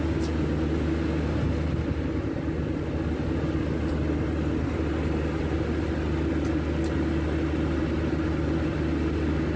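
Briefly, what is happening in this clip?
Steady low droning hum of running machinery at the parked aircraft, several steady tones together.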